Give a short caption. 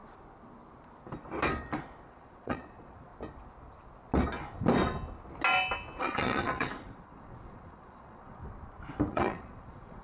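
Steel HAKI scaffold parts clanking and knocking: a dozen or so irregular, sharp metal strikes that ring briefly.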